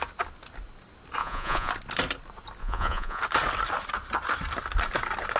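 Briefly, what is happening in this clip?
Cellophane shrink wrap crinkling and tearing as it is stripped off sealed trading-card boxes, with clicks of cardboard being handled.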